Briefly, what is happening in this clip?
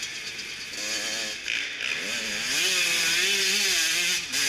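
Dirt bike engine heard from on board, revving up and down again and again as the throttle is opened and shut through the jumps and turns, over a steady hiss.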